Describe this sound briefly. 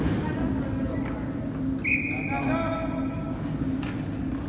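Indoor ice hockey rink sound during play: a steady low hum under distant shouting voices.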